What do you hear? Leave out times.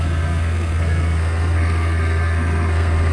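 Komatsu D31A bulldozer's diesel engine running with a steady low drone, its level rising and falling slightly.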